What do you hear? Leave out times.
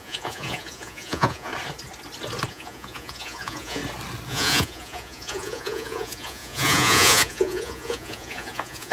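Adhesive Chalk Couture transfer being handled and peeled off a chalkboard: soft rustles and small taps, with two short sticky peels.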